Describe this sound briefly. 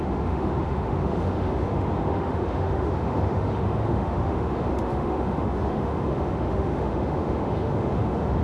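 Steady city street traffic: a continuous low rumble of passing cars.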